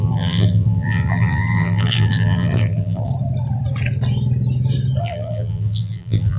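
Eating sounds: chewing with scattered small mouth clicks, over a steady low hum that drops away about six seconds in.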